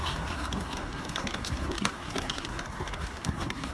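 Bicycle rolling fast downhill on rough asphalt: a steady low rumble with many short crackling ticks throughout.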